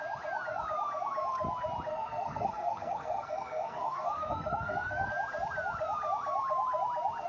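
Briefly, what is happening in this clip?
Emergency vehicle siren wailing.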